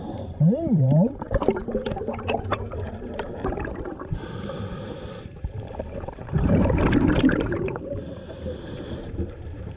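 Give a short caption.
Scuba breathing heard underwater.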